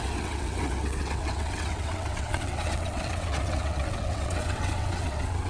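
Ford farm tractor's 77-horsepower, 5,500 cc diesel engine running steadily under load as it pulls a disc plough through sugarcane stubble, with scattered crackles from the discs cutting soil and stubble.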